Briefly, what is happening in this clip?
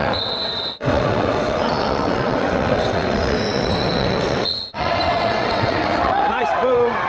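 Live basketball game sound in a large gym.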